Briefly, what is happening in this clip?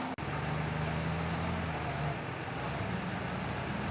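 Heavy-duty 6x6 Mack logging tractor's 400 hp Cummins diesel working under load off-road.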